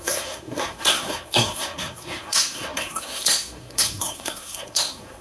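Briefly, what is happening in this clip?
A person eating rice by hand close to the microphone.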